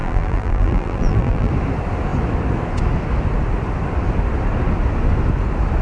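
Strong wind buffeting the microphone in an uneven low rumble, over the steady roar of a Bombardier CRJ-700's jet engines on the runway.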